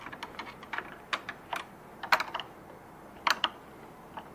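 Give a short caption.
Irregular light clicks and taps from hands and a screwdriver handling the sheet-metal chassis and mechanism of a Sony UP-DR80MD video printer.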